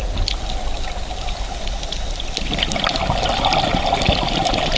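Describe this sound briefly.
Scuba diver's regulator breathing underwater.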